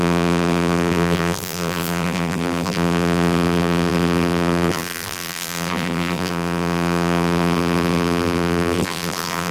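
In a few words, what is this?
car tyre crushing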